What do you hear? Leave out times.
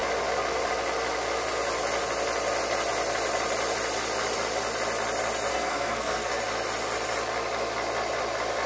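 Electric shop grinder running steadily.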